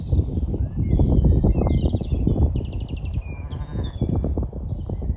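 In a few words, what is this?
sheep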